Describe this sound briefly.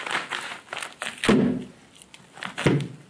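Dog gnawing a big raw soup bone: teeth scraping and crunching on the bone, with irregular sharp knocks as the bone shifts against the paper-covered floor, a few of them loud.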